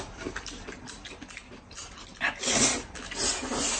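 Noodles being slurped from a bowl of beef noodle soup: a short slurp at the start, then two longer, louder slurps in the second half.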